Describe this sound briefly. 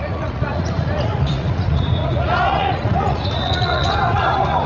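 Indoor volleyball rally in a large hall: the ball struck on the serve and in play, sneakers squeaking on the sport-court floor, and players shouting calls, with a constant din of voices and balls from neighbouring courts.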